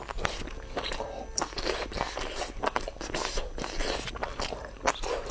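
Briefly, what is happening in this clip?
Close-up eating of crispy pan-fried dumplings: crunchy bites and chewing.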